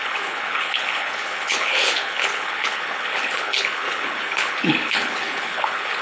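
Close-miked wet eating sounds of a person eating a sticky sauced chicken wing by hand: scattered irregular smacks and squelches of chewing and pulling meat from the bone.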